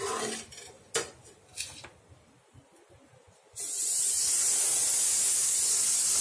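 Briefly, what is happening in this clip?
Butter sizzling on a hot non-stick tawa.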